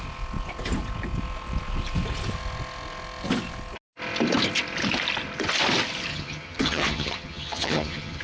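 Wind buffeting the microphone on an aluminium jon boat, with a steady hum from the spot-lock trolling motor holding position. After a cut about three and a half seconds in, choppy water slaps against the hull roughly once a second.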